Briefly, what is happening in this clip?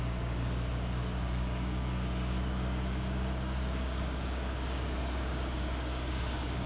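Ride in an open-sided airport ramp cart: the steady running noise of the vehicle and air rushing past.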